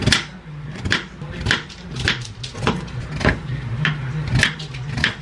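Kitchen knife cutting peach into cubes on a wooden plate: a steady run of about ten sharp taps, nearly two a second, as the blade goes through the fruit onto the wood.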